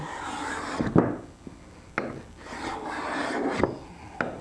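Veritas cabinet scraper pushed along a wooden board in three rasping strokes, its blade taking off thin shavings. Short knocks come between the strokes.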